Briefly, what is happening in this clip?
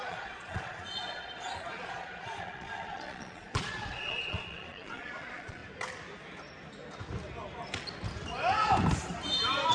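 Indoor volleyball play on a hardwood gym court.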